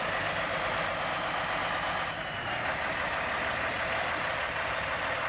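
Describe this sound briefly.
Caterpillar C12 straight-six diesel engine of a 1997 Kenworth T600 dump truck idling steadily.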